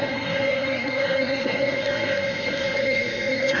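Canon Selphy Square dye-sublimation photo printer running mid-print, its feed motor giving a steady whirring hum with a clear tone as it draws the paper through for another colour pass.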